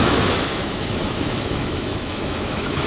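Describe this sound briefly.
Ocean waves breaking and washing onto a shore.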